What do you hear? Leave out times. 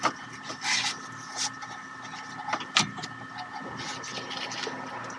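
Mini Cooper rear brake caliper being handled and worked off its mount: scattered metal clicks and short scrapes.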